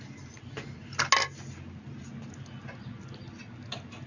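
A spoon clinking and scraping against a plate and cooking pot as chicken curry is spooned over a layer of rice: two sharp clinks close together a little over a second in, then a few softer taps, over a steady low hum.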